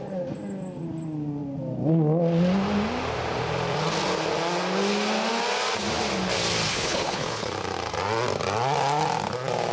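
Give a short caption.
Rally cars at speed on a special stage, one after another: engines revving high and dropping away through gear shifts and braking for corners.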